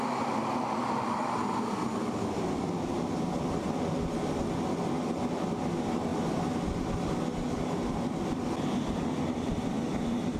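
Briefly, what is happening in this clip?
Homemade kerosene-fuelled turbojet engine, fitted with a flow-straightening exhaust nozzle, running at high power on a thrust-test stand: a loud, steady jet roar.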